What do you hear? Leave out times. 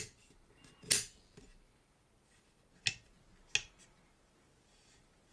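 Folding metal laptop stand being handled, its arms and hinges giving a series of sharp clicks.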